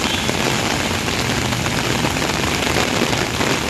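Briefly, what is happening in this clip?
Heavy rain pouring down steadily onto a wet road and puddles, a dense, even hiss.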